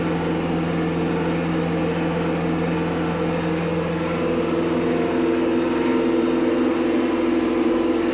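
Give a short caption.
TYM tractor's diesel engine running steadily while driving a bush hog rotary cutter through grass, heard from the seat.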